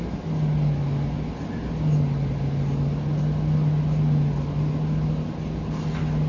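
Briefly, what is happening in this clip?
A low steady hum.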